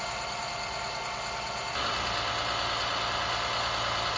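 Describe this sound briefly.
2011 International DuraStar 4400's six-cylinder diesel engine running steadily at idle.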